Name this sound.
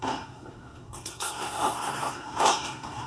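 plastic crate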